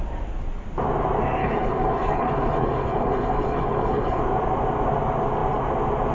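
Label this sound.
hum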